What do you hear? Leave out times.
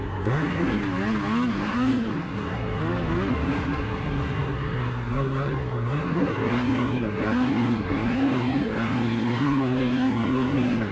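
Ski-Doo Freeride 850 two-stroke snowmobile engine revving up and down again and again as it is ridden through snow.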